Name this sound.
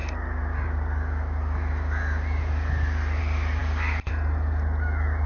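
crow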